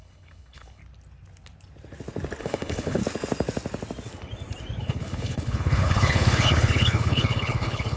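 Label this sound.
motorcycle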